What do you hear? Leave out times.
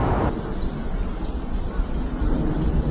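Wild birds giving short, high calls at intervals over outdoor ambience.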